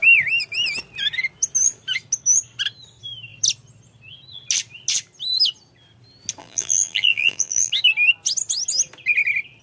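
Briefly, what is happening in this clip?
A caged blue flycatcher (tledekan) singing in full voice: a long run of varied, rapid high whistled phrases, quick trills and twitters, with short pauses between bouts.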